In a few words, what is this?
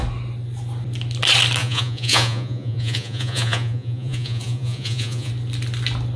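plastic wrapping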